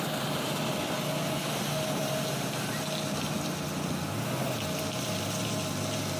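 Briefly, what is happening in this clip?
Diesel engine and hydraulic drive of a Liebherr LTM 11200-9.1 mobile crane running at steady revs, the pitch jumping to a new level several times.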